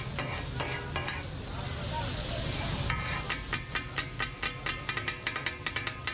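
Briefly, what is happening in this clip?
Katakat cooking: two steel spatulas chop and scrape goat brain and kidney on a large flat iron griddle, clattering metal on metal over the sizzle of frying.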